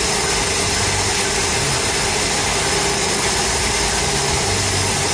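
A machine running steadily with an even noise and a low hum.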